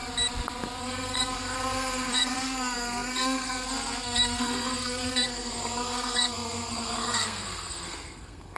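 Small quadcopter's electric motors and propellers humming with a slightly wavering pitch, then spinning down and stopping near the end. A short high beep sounds about once a second throughout, with a couple of sharp clicks early on.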